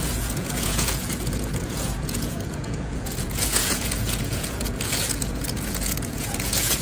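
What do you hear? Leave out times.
Plastic and mesh bags of small potatoes crinkling and rustling as a hand handles them in a shopping cart, over a steady low rumble.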